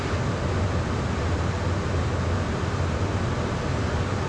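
Steady cockpit noise of a Beechcraft Premier 1A business jet in high-altitude cruise: an even rush of air and engine noise with a low hum underneath, unchanging throughout.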